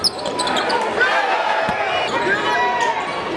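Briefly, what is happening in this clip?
Live basketball game sound in a crowded gym: the ball dribbling and bouncing on the hardwood court, sneakers squeaking, and crowd voices and shouting throughout.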